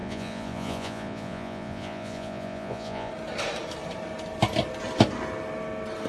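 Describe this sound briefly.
Small vertical hydraulic baler running, its motor and pump giving a steady hum while the platen compresses cardboard in the chamber.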